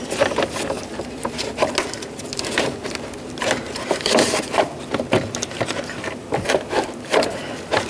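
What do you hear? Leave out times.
Irregular light clicks, knocks and rattles of a plastic radiator cooling fan shroud being worked loose from its clips and slid upward by hand.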